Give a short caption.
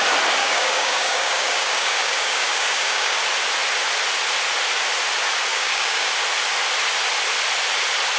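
A vehicle passes.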